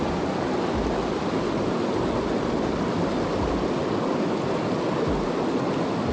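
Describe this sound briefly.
Klamath River flowing: a steady, even rush of moving water.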